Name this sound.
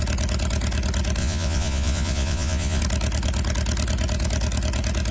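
crawler engine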